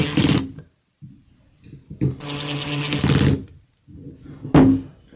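Cordless drill/driver running in two short bursts, driving self-tapping screws into a drill's plastic housing. A single sharp knock near the end is the loudest sound.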